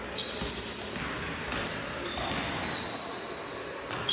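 Basketball game sounds in a gym hall: the ball bouncing on the wooden floor and players' sneakers squeaking in a run of high, short-held squeals over the hall's echoing background noise.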